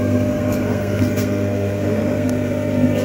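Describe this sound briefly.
Steady electric hum of an aquarium air pump, with air bubbling through the air stone and sponge filter and scattered small pops of bubbles at the surface.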